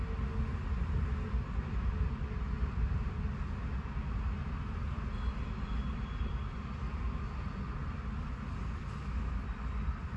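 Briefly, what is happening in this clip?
Freight train's autorack cars rolling steadily past, a continuous low rumble of steel wheels on rail, heard from inside a car.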